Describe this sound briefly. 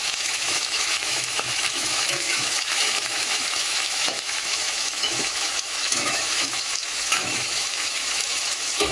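Freshly washed, wet potato pieces sizzling in hot oil with fried onions in a kadai, with short scrapes and knocks of a metal spatula against the pan as they are stirred.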